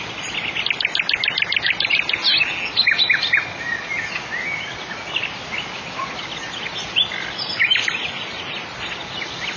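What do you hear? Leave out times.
Birds chirping, with scattered single chirps and three longer trills of rapidly repeated notes, over a faint steady background hiss.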